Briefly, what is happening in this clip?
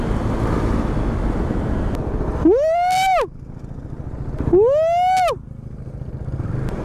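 Motorcycle engine on the move, pulling through the gears, its pitch climbing slowly and dropping back at each shift.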